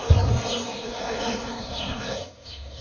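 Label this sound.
bee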